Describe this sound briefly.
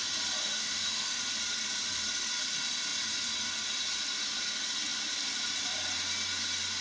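Leftover battered fried chicken sizzling steadily in hot oil in a large aluminium wok as it is reheated.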